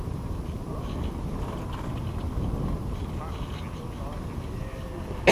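Steady low wind rumble on the microphone of an open chairlift chair riding up the line. Near the end comes one loud, brief sound that sweeps quickly down in pitch as the chair nears a lift tower.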